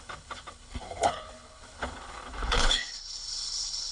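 Refrigerator door open, with bottles and items knocking and clattering inside, then a loud thud just before two and a half seconds in as the fridge door shuts. After that, a steady high hiss.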